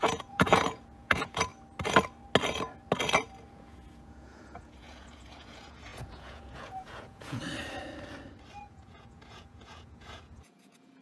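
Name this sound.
pick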